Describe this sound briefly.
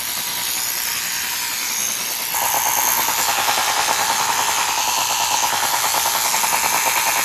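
1930s Schick electric razor running.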